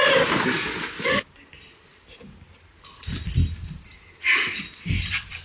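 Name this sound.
dog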